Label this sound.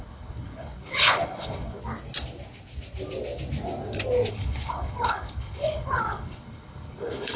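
screwdriver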